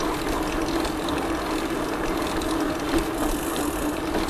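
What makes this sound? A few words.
bicycle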